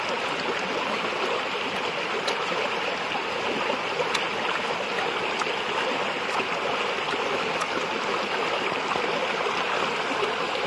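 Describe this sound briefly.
Shallow stream running over rocks, a steady, unbroken rush of water.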